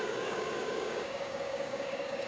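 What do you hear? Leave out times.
Radio-controlled scale trucks driving, their motors and drivetrains giving a steady whine whose pitch wavers with the throttle.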